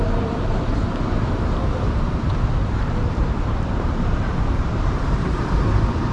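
City street traffic: cars and a bus driving past, a steady low rumble of engines and tyres.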